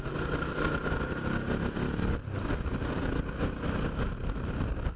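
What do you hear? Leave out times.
Motorcycle engine running steadily while being ridden, heard from on the bike.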